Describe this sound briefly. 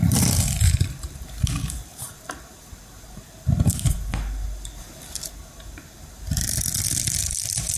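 Dry, starch-dusted soap crunching and crumbling as it is crushed and cut by hand.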